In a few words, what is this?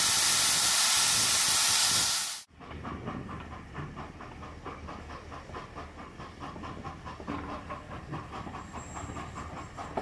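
steam locomotive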